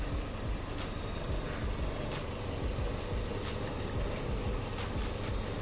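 Nissan Terrano's engine idling steadily, heard close up from the open engine bay, with a fast low pulsing and a faint tick repeating about every two-thirds of a second.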